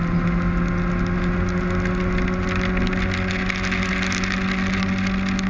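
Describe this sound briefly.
Kawasaki Ninja motorcycle engine running at a steady cruising speed under a loud hiss of rain hitting hard against the camera.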